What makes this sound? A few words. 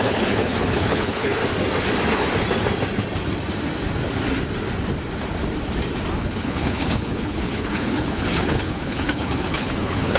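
freight train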